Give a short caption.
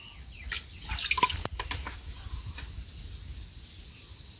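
Wet freshwater mussel shells clacking against each other and the aluminium pot as a hand stirs them.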